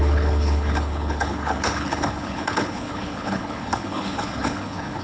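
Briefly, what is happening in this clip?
Screwdriver tightening a cable's terminal screw on a LiFePO4 battery.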